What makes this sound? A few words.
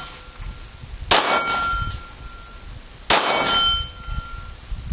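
pistol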